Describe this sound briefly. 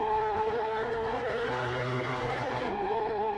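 Racing motorcycle engine at race pace, heard from on board the bike, its pitch rising and falling with the throttle.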